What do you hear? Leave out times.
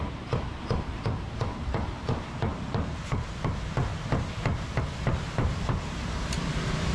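Large knife chopping roast beef.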